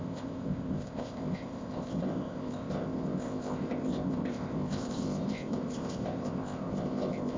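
Slow-moving diesel-hauled test train approaching: a steady low rumble from the Class 37 locomotive's diesel engine and the rolling stock, with wheels clicking over rail joints, slowly growing louder.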